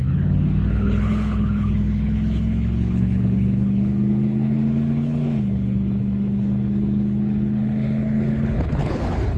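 1998 Jeep Grand Cherokee's 5.9 Magnum V8, heard from inside the cabin through an open exhaust cutout, pulling hard under acceleration. The pitch climbs steadily, drops as the automatic shifts up, then holds. A passing car adds a brief rush of noise about eight and a half seconds in, and the engine note falls near the end.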